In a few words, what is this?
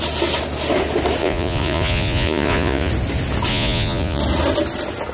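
snow shovel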